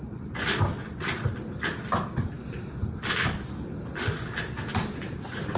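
Irregular, faint scuffs and rustles of hands pressing a shell into a soft clay coil vessel and brushing across the board beneath it.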